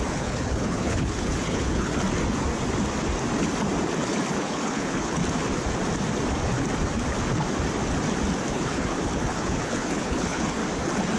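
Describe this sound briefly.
Water rushing steadily over a concrete spillway and churning through the pool below it.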